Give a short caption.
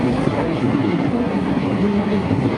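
Express passenger train running at speed, heard from an open window of a coach: a steady rumble of wheels on rails mixed with rushing air.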